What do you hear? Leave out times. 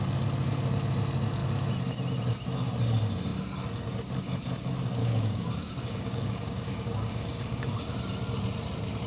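Arcade claw machine running.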